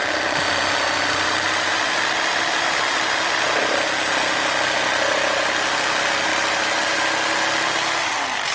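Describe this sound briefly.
Corded jigsaw starting up and sawing through PVC board: a loud, steady motor whine with the blade chattering in the cut.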